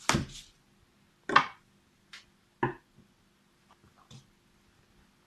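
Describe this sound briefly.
A few short light knocks and taps, the first two the loudest, of a knife, a paper plate and chilli pods being set down on a tabletop, over quiet room tone with a faint hum.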